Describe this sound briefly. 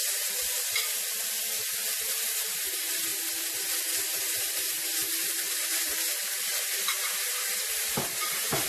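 Beef steaks sizzling steadily in hot olive oil in a frying pan as they are laid in, with a few sharp clicks.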